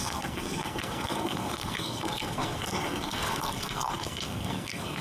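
Close-up mouth sounds of eating spicy fried chicken wings and noodles: chewing and lip-smacking, heard as many small irregular wet clicks.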